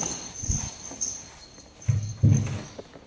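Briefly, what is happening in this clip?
Two cats play-fighting on a tiled floor.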